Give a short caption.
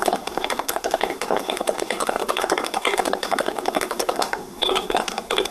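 Continuous fast typing on a Norbatouch rπ Topre-style keyboard with stock Novatouch domes, lubed 205g0 sliders and SA Magica keycaps.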